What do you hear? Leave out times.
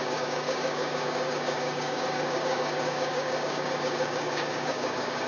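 Bridgeport milling machine running.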